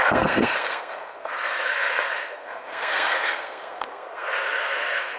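A person's heavy breathing close to the microphone while walking: about four long, airy breaths, evenly spaced.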